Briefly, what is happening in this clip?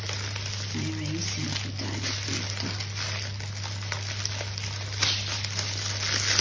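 Plastic packaging crinkling and rustling as it is handled.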